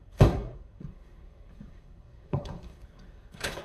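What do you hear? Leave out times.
Several separate clinks and knocks of a metal spoon, a can and a stainless steel mixing bowl being handled and set down on a table.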